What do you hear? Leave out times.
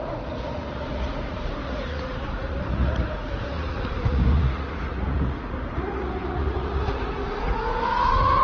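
A radio-controlled model racing boat's motor whining at high pitch, rising and falling in four swells as the boat makes runs out on the water.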